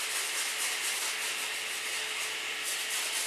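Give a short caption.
Bristle paintbrush scrubbing acrylic paint onto a stretched canvas: a steady dry rubbing made of many quick back-and-forth strokes.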